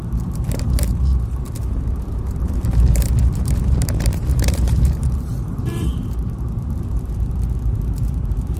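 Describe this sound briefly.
Steady low rumble of engine and road noise inside a moving vehicle's cabin, with frequent short knocks and rattles as it rides over the uneven road.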